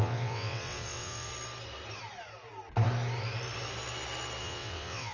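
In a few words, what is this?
miter saw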